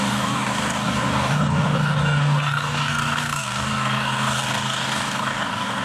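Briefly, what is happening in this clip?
Monster truck engine revving hard again and again, its pitch climbing and falling as the truck drives over crushed cars.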